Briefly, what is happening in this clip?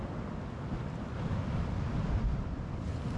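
Wind buffeting the microphone over the rush of sea surf on the shore.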